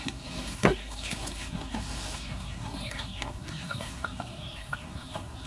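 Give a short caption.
Bird calls: many short, falling chirps in quick succession.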